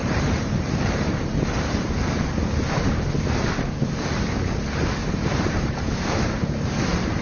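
Small motorboat running at speed over choppy sea: a steady rush of engine, hull and churning water, with wind buffeting the microphone.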